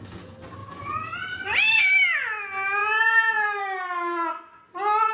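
Cat yowling: one long wavering call that rises sharply, then falls slowly over about three seconds, followed after a brief pause by a second, steadier yowl.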